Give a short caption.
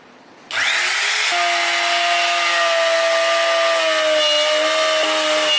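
Compact trim router with a straight bit routing a slot in a wooden table top. It spins up with a quick rising whine, and its pitch dips and wavers as it cuts.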